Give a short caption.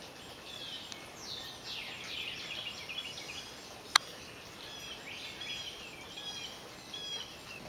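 Small birds chirping on and off over a steady outdoor hiss.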